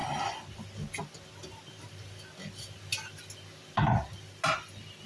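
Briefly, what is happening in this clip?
A stainless steel pot is set down on a stone countertop with a run of knocks and clinks. Scattered separate knocks and clinks of the pot, its lid and a glass container being handled follow.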